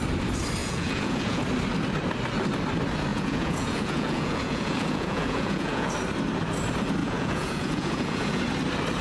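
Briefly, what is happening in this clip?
Train cars rolling steadily past close by: a continuous rumble of steel wheels on rail with clickety-clack over the joints and repeated short high-pitched wheel squeals.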